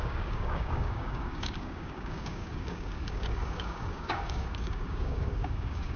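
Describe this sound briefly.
Wind buffeting a GoPro's microphone on a moving bicycle, a steady low rush, with road traffic mixed in and scattered light clicks.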